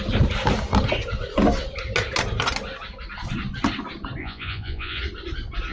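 Pencil scratching on drawing paper in short strokes, with a few sharp clicks about one to two and a half seconds in as the plastic set squares are knocked and lifted off the sheet.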